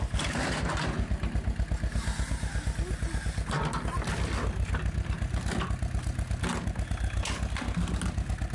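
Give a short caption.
Ursus C-330 tractor's two-cylinder diesel engine running steadily while working a Troll backhoe, with repeated crashes and clattering of wooden boards and corrugated sheet metal as the bucket pulls down and drops the shed debris.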